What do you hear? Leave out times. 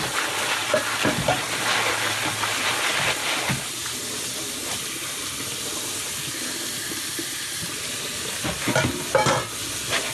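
Kitchen tap running onto crayfish in a plastic colander in a stainless-steel sink, a steady splashing hiss with a few sharp knocks.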